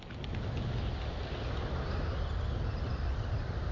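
Wind rumbling on the microphone over a steady hiss of surf, with a few light clicks in the first half second.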